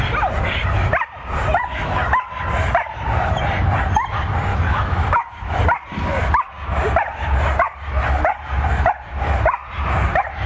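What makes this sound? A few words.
dog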